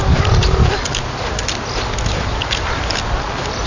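Outdoor ambience: wind rumbling unevenly on the camcorder microphone, strongest in the first second, with scattered faint, short high chirps.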